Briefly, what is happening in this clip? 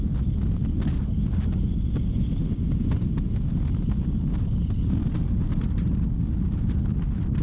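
Wind buffeting a camera microphone on the outside of a moving car, a loud, steady low rumble mixed with road noise at cruising speed.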